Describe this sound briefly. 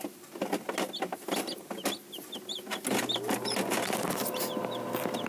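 Newly hatched chicks in an incubator giving short, high peeps among scattered clicks and taps.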